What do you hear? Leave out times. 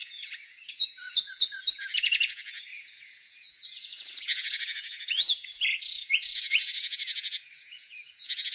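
Songbirds singing: a busy mix of chirps, trills and whistled notes, with runs of quick repeated notes.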